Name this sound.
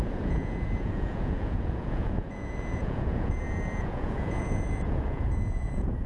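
variometer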